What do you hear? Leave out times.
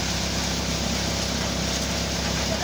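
Soybean cutter thresher running steadily under load: a constant mechanical drone and rush from the machine's engine and threshing drum while it threshes soybean plants and delivers grain from its outlet chute.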